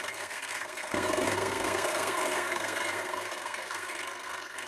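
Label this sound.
hydraulic press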